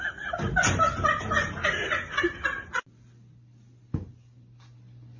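People laughing for about three seconds. Then it drops to a faint steady low hum, with a single sharp knock a little after four seconds.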